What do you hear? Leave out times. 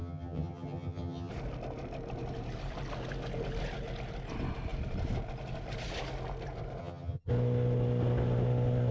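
Hangkai 12 hp outboard motor running steadily at cruising speed as the boat moves over the sea.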